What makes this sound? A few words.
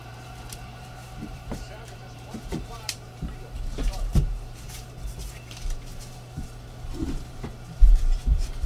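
hiss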